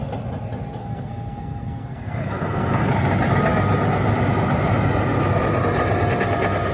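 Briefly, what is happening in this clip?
Crawler bulldozer working dirt: its diesel engine runs steadily under load while the steel tracks clank and rattle.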